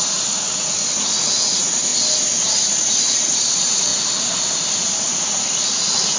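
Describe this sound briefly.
Steady, high-pitched insect chorus, with a pulsing chirp joining in three short runs of a few beats each.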